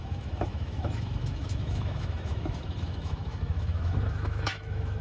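A large fish-cutting knife knocks on a wooden chopping block a few times as fish is cut, with the sharpest knock near the end. A steady low rumble runs underneath.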